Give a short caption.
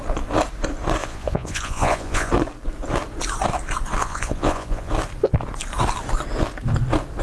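Close-miked crunching and chewing of mouthfuls of shaved ice: a dense, irregular crackle of ice breaking between the teeth.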